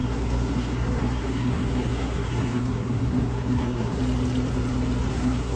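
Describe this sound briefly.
A honey-butter sauce simmering and sizzling softly in a large pan, under a steady electrical hum.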